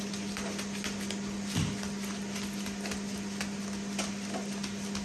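Raw minced beef being pressed and spread by hand over a wrap tortilla: faint scattered ticks and one soft thump about one and a half seconds in, over a steady low hum.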